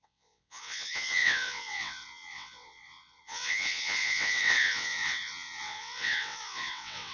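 High, wavering crying voice that starts about half a second in, breaks off abruptly around the middle and starts again at once.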